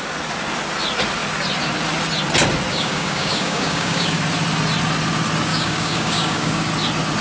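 Vintage Pontiac sedan engine running steadily at idle, with one sharp knock about two and a half seconds in.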